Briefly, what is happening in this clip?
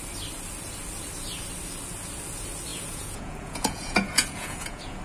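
Lahmacun cooking in a frying pan: a steady sizzle with light crackling.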